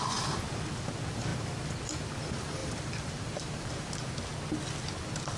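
A small wire whisk scraping thick batter out of a ceramic bowl into a metal loaf pan. A short scrape comes right at the start, followed by a few faint, scattered clicks and taps.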